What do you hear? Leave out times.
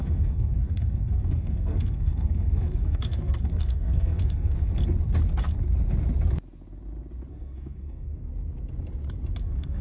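Car driving on a corrugated dirt road, heard from inside the cabin: a loud, steady low rumble from the tyres on the rough surface, with frequent small knocks and rattles.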